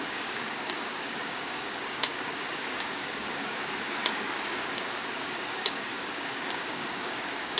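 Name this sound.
clicks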